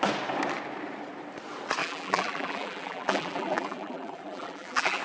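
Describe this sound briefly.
Ice hockey pucks shot one after another with a stick at a goalie.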